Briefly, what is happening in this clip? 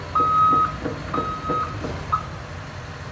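Caterpillar 316E hydraulic excavator's diesel engine running steadily.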